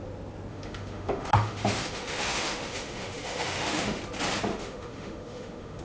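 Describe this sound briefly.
A metal spoon knocking against a plastic bowl and scraping whipped cream into a plastic piping bag.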